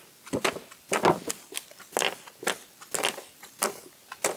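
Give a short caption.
Small plastic spring clamps being unclipped from tire molds and tossed onto a wooden table: a string of about a dozen sharp, irregular plastic clacks.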